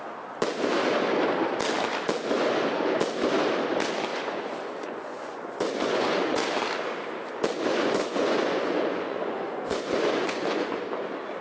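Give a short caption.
Lesli Black Thunder Kong 16-shot salute battery firing.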